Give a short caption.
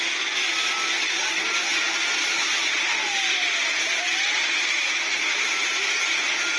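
Fire engine siren wailing.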